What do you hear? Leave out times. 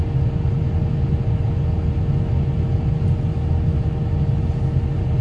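Excavator's diesel engine idling steadily, heard from inside the operator's cab: an even low rumble with a constant whine above it.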